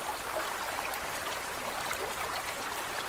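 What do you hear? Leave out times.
Gentle stream running over rocks: a steady rush of flowing water with fine bubbling and splashing.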